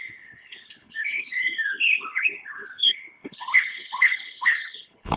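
Birds chirping and singing in a string of short, quickly falling calls, with a buzzy trill in the middle. Two sharp clicks come about five seconds in.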